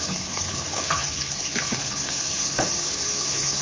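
Finely chopped onions hitting hot oil in a kadhai and frying with a steady sizzle, with scattered light taps as pieces slide off a wooden chopping board into the pan.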